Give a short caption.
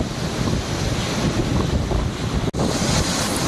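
Wind buffeting the microphone over the rushing water of a moving boat's wake, a steady loud noise broken by two momentary gaps.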